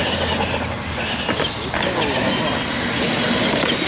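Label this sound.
RC monster truck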